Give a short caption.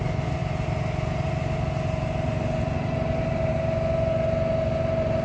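Small engine driving a hose spray rig's pump, running steadily with a constant whine over a low hum.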